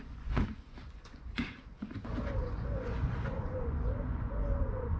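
Two sharp clicks about a second apart as the plastic parts of a lawnmower grass collection box are snapped together by hand. After them a bird calls in the background with a low, wavering note repeated again and again.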